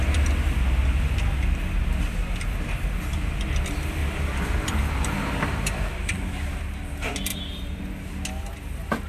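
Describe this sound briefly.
A steady low engine-like hum, with a few sharp metallic clicks and clinks from a socket turning an old cylinder-head bolt that is used as a tap to chase damaged threads in an engine-block bolt hole.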